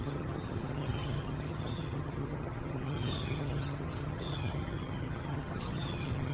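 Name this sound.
bird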